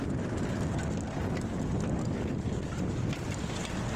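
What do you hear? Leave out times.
Steady wind noise rumbling on the microphone, with scattered short clicks.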